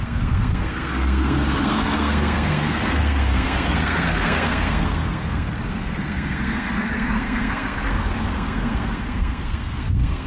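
A car driving past on a street, its tyre and engine noise swelling to a peak about four seconds in and then fading, over a steady low rumble of traffic. A short low thump near the end.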